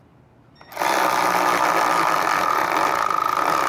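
Milwaukee M12 cordless 3/8-inch ratchet running under heavy load, its motor and gearing whining steadily from about a second in, as it drives a large screw into wood. It is straining against the tight screw.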